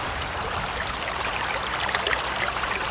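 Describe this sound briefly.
A mountain stream running with a steady rush of water.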